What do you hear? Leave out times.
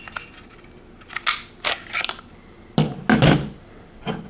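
Real-steel FN FNX-45 Tactical pistol being field-stripped by hand, with sharp metal clicks as the slide is drawn back and the takedown lever is switched down. Heavier clacks and knocks follow as the slide comes off the frame and is handled.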